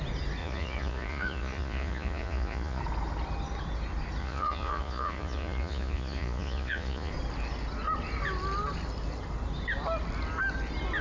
Huldenberg, Belgium - Grootbroek swamp
Grootbroek is a swamp and a pond, located in Sint-Agatha-Rode and Sint-Joris-Weert. I immediately thought that the place must be charming : all that life abounding in the swamps ! I was wrong. Indeed many birds were present on the pond, but another kind of bird was there : the plane. This place is absolutely drowned by the Zaventem takeoffs. I went there very early on the morning only for Grootbroek. I said to myself : do I leave immediately ? No, I must talk about this horror, the great nature and the carnage airport. Ornithologists have to know it, the main volatile here is the plane. Sounds on the pond : Canada geese, Mallard ducks, Kingfisher, Waterfowl, Common Moorhen, Eurasian Coot, Mute swans. On the woods : Common Chiffchaff, Common Chaffinch, Common Blackbird. There's an unknown bird, very near each time, probably a Meadow Pipit.